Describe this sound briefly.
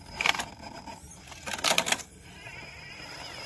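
Electric RC rock crawler picking its way over a boulder: short stop-start bursts of motor and gear whine with clicks and knocks of tyres and chassis on rock.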